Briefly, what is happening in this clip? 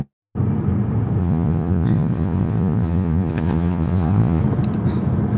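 Steady road noise inside a moving car's cabin: a low rumble of tyres and engine, with a few faint light clicks or rattles.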